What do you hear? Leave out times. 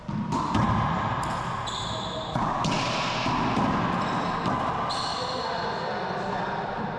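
Racquetball hits and bounces echoing in an enclosed court: a rubber ball repeatedly strikes racquets, walls and the hardwood floor at irregular intervals.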